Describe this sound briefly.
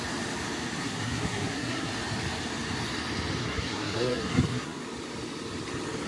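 Continental Rail class 256 locomotive running close by: a steady low rumble.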